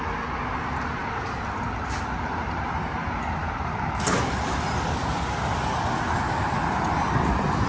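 Road traffic on a wide street: a steady noise of passing vehicles that grows louder about halfway through and keeps rising toward the end.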